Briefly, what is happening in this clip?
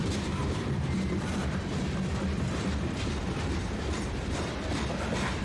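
Freight cars of a mixed freight train rolling past close by as it climbs a grade, its power all at the head end: a steady, loud rumble of steel wheels on rail.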